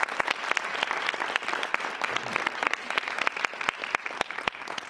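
Audience applauding, many hands clapping in a dense patter that begins to fade near the end.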